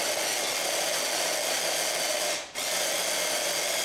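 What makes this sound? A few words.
food chopper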